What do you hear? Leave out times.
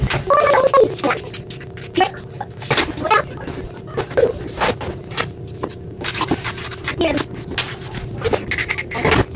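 Fast-forwarded assembly noise: quick knocks and clatter of a toy kitchen's wooden panels and parts being handled on a hardwood floor.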